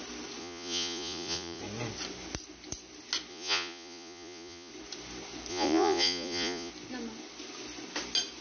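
Metal spoon and fork clinking and scraping against a ceramic plate while gravy is mixed into rice, with a scatter of sharp clinks. About five and a half seconds in there is a short, louder pitched sound.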